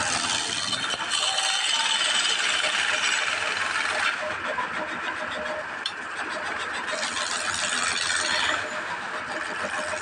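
Wood lathe running while a hand-held chisel cuts into a spinning wooden blank, giving a steady scraping hiss of wood being shaved. The cutting hiss eases off a little before halfway and picks up again later on.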